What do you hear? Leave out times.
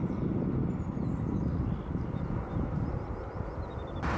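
Distant, steady rumble of a four-engine Boeing 747's jet engines cruising high overhead, heard from the ground.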